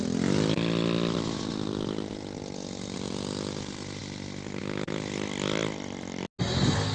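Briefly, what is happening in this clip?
Polaris Sportsman 850 ATV's twin-cylinder engine revving hard, its pitch climbing and falling again and again.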